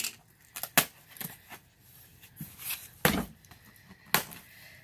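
Corrugated cardboard box being worked open by hand along its perforated seam: a string of irregular knocks, taps and short tearing sounds, the loudest a dull thump a little past three seconds in.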